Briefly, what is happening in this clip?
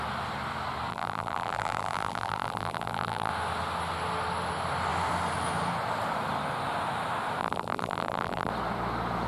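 Road traffic noise.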